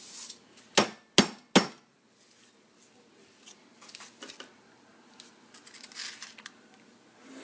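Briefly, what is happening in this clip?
Sharp knocks on a wooden soap loaf mold as the hardened soap is worked loose to unmold it.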